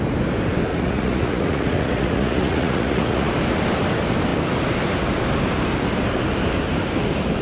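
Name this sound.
ocean surf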